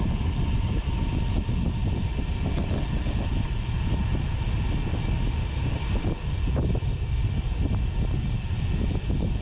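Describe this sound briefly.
Road bike in motion: wind buffeting the camera's microphone over a steady rumble of tyres on the road.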